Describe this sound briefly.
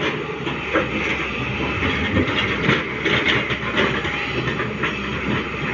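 Hyundai 245LR long-reach crawler excavator working: its diesel engine running steadily under load with the hydraulics driving the boom, and scattered knocks and clatter as the bucket digs into the wet pit.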